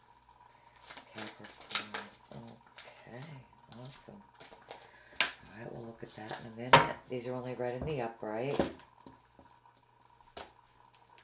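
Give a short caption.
Tarot cards being drawn from the deck and laid on the table: a scatter of light clicks and taps of card stock, with low vocal sounds in between.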